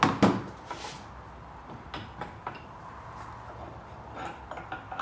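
Cast-iron hand plane being handled at a wooden workbench and vise: two loud knocks right at the start, then scattered quieter clicks and small knocks, more of them near the end.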